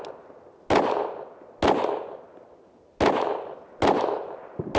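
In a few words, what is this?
pistol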